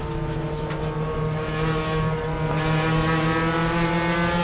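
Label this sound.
race car engine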